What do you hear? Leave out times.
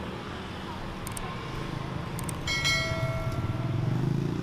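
Steady drone of street traffic.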